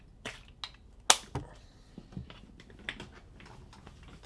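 Typing on a computer keyboard: a few irregular key clicks, with one sharper click about a second in.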